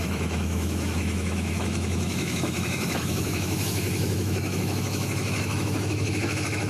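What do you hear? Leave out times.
Diesel-hauled passenger train running after departure: a steady low engine drone over the rumble of the moving coaches.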